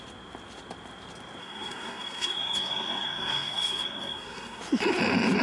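An insect trilling in one steady high-pitched tone, fading for a couple of seconds and then coming back louder. A louder sound breaks in near the end.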